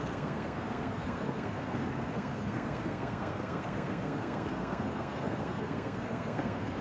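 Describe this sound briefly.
A small brook flowing over rocks, a steady rushing and burbling of water.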